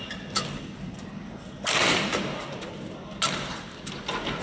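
Badminton rally: sharp cracks of rackets striking the shuttlecock, the loudest about one and a half seconds in and twice more after, each echoing briefly, with lighter ticks between.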